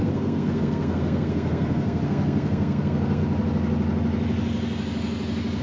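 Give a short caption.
The EMD 645 diesel engines of Bessemer & Lake Erie SD38AC locomotives working at low throttle as the train pulls slowly past.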